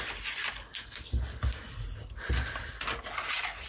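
A sheet of tracing paper rustling and crinkling as it is folded and pressed flat by hand, with a few short, sharp crackles.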